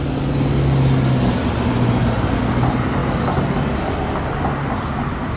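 A vehicle running with a steady low hum over a broad rushing noise, getting louder about half a second in, with a few faint short high chirps.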